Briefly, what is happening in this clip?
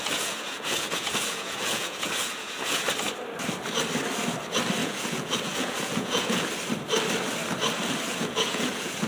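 Hand-cranked cardboard automata: the cardboard crank, cams and stick followers rubbing and clicking as they turn.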